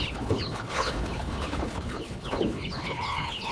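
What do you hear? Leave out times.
A flock of chickens clucking in a farmyard, with a steady stream of short, high falling chirps throughout.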